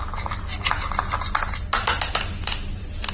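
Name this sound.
spoon stirring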